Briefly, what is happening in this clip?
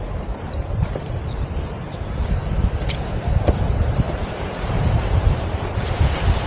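Wind buffeting the camera's microphone in uneven low gusts, over a fainter steady outdoor hiss.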